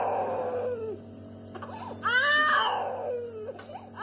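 Infant crying in two long wails: one fading out about a second in, the next starting a little after two seconds in, rising and then falling in pitch. A steady low hum runs underneath.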